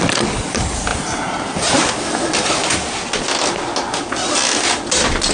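A person rummaging among household things: low rustling with a few sharp clicks and knocks, two near the start and a louder one about four and a half seconds in.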